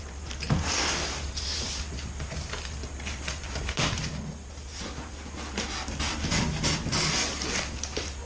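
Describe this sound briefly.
Cardboard shipping box being opened by hand: packing tape cut and pulled, and the cardboard flaps scraped and pried open.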